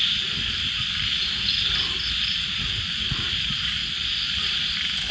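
Steady high chorus of crickets and other night insects, with low scraping and crackling from hands digging through loose soil.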